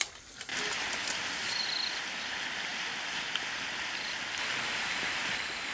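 Steady rush of a river flowing over a stony bed, starting abruptly about half a second in. Before it, a couple of light clicks.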